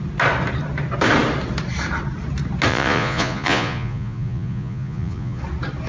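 Four sharp knocks of things being put down hard on a table, the loudest about two and a half seconds in as a portable CD boombox is set down, over a steady low hum.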